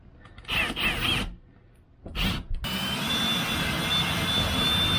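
Kobalt cordless drill turning a hole saw that cuts through an RV roof. It gives a few short trigger bursts, then runs steadily from about two and a half seconds in.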